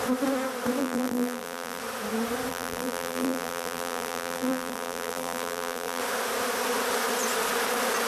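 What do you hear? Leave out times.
Loud, steady buzzing of a mass of Africanized honey bees flying around an opened hive, a drone that wavers slightly in pitch as bees pass close by.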